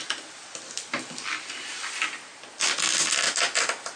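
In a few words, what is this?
pen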